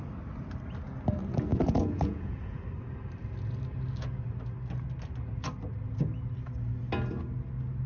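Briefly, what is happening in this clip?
A steady low motor hum.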